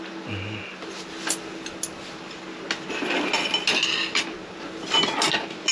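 Dishes and cutlery being handled, with scattered clicks and a busier clatter in the second half. Near the end comes one sharp clink, the loudest sound, which rings on briefly. A faint steady hum runs underneath.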